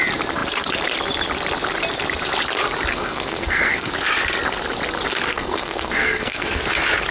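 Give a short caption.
Crab masala gravy simmering in a large kadai over an open fire: a steady hiss with occasional sharp pops. Several faint, short calls are heard in the background.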